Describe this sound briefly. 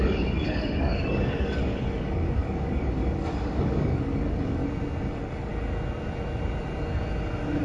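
IRT subway train (R62 cars) braking into the station with wheels squealing.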